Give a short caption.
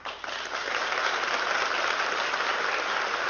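A congregation applauding.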